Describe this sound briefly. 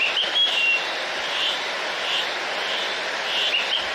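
Birds chirping, repeating short high calls over a steady rushing hiss of outdoor ambience.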